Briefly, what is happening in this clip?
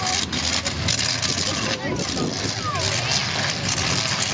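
Demolition derby trucks' engines running and revving as the trucks manoeuvre in the dirt arena, with voices over them.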